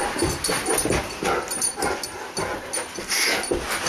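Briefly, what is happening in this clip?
Dogs playing: short dog whines and yips mixed with scuffling movement, coming in irregular spurts.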